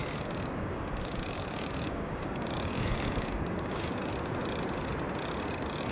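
Steady rushing noise of wind on the microphone and sea water around a kayak, with a brief sharp sound near the end.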